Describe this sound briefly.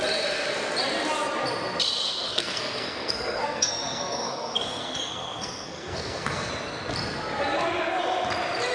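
Live basketball play in a large, echoing gym: the ball bouncing on the wooden floor, short high squeaks, and players' indistinct calls.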